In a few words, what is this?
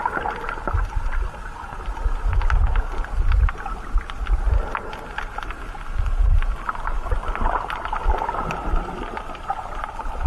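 underwater water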